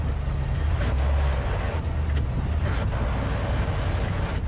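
Pickup truck driving, heard from a camera under the chassis: a steady, loud low rumble of drivetrain and road noise.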